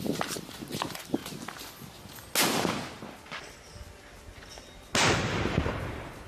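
Saddam-brand sutli bomb (a jute-string-wrapped firecracker) exploding inside a hole in cement ground: a sudden sharp bang about five seconds in, dying away over about a second. A shorter sharp burst comes about two and a half seconds in, and a few light clicks come before it.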